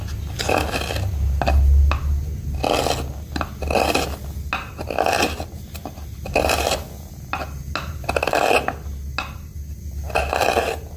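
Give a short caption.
Bent spoon gouge cutting into a mulberry wood blank by hand, hollowing out a spoon bowl.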